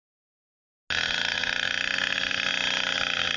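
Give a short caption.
Small petrol engine of a motorized bicycle running under way, its revs rising and falling as the throttle is worked back and forth to keep the sticking carburettor from hanging open.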